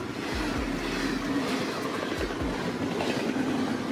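Double-stack container freight train rolling past: a steady rumble of wheels on rail, with the wheels clacking in pairs about every two seconds.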